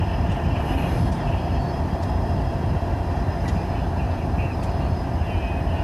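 Union Pacific GE diesel-electric locomotives running steadily at close range, a low, even rumble. A few faint chirps sit high above it.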